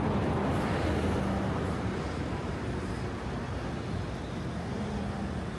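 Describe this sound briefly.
City street traffic.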